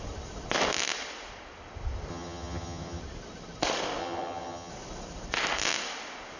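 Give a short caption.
Mega Ton Flying Fish 7-shot Roman candle firing.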